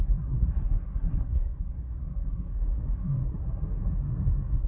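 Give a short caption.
A car being driven, heard from inside the cabin: a steady low rumble of engine and tyres on the road, with a few faint clicks.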